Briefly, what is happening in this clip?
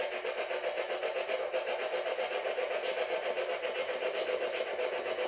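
Spirit box, a radio scanner sweeping the AM band, running continuously.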